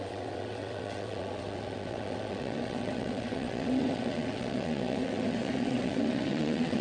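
Schwalbe G-One Speed gravel tyre spinning up on a rolling-resistance test drum: a steady machine hum with tyre roll noise, growing gradually louder as the wheel gathers speed.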